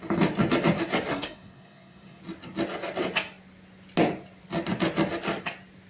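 Kitchen knife cutting pork fat into small cubes on a plastic cutting board: three runs of quick knife strokes, with one sharp knock about four seconds in that is the loudest sound.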